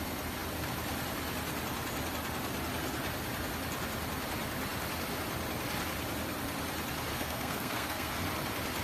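Steady hum and hiss of running workshop machinery, even and unchanging, with no stitching rhythm.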